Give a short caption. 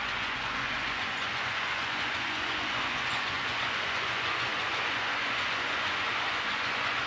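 OO-scale model trains running on the layout: a steady rolling rumble and hiss with clickety-clack from the rail joints.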